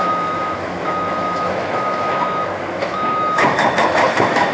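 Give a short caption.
A heavy-equipment backup alarm beeps in irregular runs over the running diesel engines of demolition machinery.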